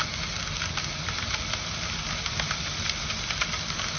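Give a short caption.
Liquid nitrogen boiling off in a glass dish: a steady sizzling hiss that starts suddenly.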